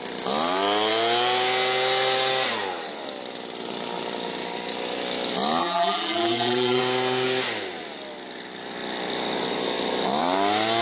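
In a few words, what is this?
leaf blower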